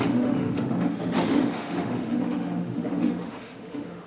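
Handling noise: papers and posters being moved on a table near a microphone, with a few sharp knocks over a steady low hum.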